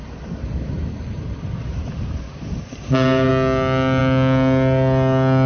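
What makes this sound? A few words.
ship horn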